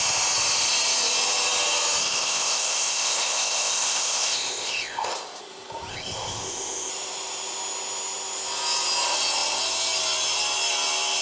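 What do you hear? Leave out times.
Bosch GKS18V-25GCN 18V brushless 7-1/4-inch circular saw cutting along a wooden board on a guide track, its motor running steadily under load.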